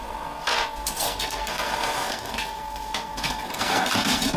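Cardboard shipping box and packing tape being handled: scattered clicks, scrapes and rustles, with a denser cluster of them near the end.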